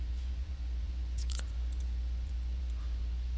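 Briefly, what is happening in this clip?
A few faint computer mouse clicks.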